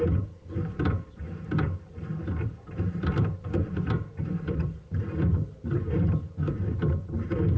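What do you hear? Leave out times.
Sewer inspection camera being pushed down the drain line: a steady run of irregular low knocks, rubbing and clatter as the camera head and push cable travel along the pipe.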